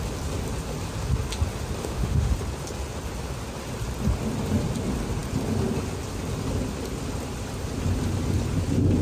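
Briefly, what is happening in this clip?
Heavy, steady rain falling on lawns and pavement, with low rumbles of distant thunder rolling in and out.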